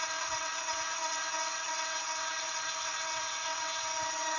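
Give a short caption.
Dremel rotary tool running at high speed with a steady whine while its bit engraves the bone of a human skull, giving repeated short low grinding sounds each time the bit bites into the surface.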